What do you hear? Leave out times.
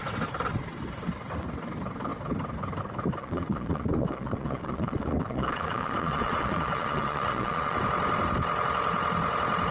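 John Deere 6420L tractor's four-cylinder diesel engine running.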